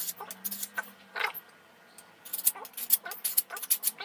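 Hand file scraping in short, quick strokes along the edge of an unsharpened Tramontina steel machete blade, with a pause of about a second near the middle. The filing raises a basic edge on the factory-blunt blade before it goes to the sharpening stone.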